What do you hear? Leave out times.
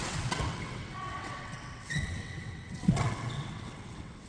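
Badminton rally.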